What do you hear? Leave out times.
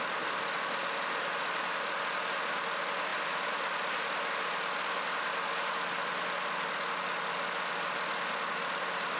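Heavy diesel truck engine idling, a deep steady rumble.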